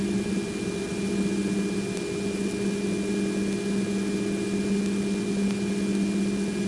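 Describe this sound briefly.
Voyager 2 plasma wave instrument's wideband signal played as audio.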